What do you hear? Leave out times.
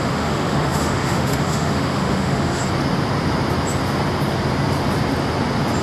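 Steady outdoor background noise with a low hum, and short high chirps scattered through it.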